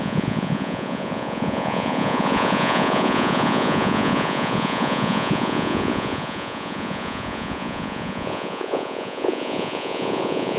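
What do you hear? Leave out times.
Sea waves breaking and washing up a pebble beach.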